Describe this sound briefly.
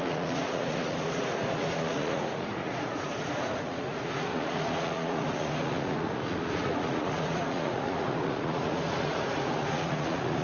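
A pack of dirt-track modified race cars' V8 engines running at racing speed around the oval. Several engines overlap, their pitch rising and falling as cars pass and go round the turns.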